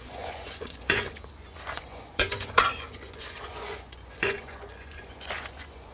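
Perforated metal ladle clinking and scraping against the inside of a stainless steel stockpot, scooping boiled crayfish out of the water, with a sharp knock every second or so.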